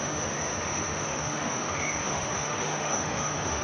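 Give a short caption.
Insects chirring in a steady, continuous high-pitched trill, over a faint, even background rumble.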